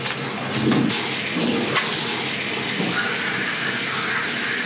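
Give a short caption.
Bathroom tap running into a sink, a steady rush of water that starts abruptly, with a toothbrush scrubbing under it.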